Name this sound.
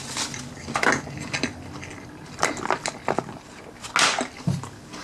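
paper napkin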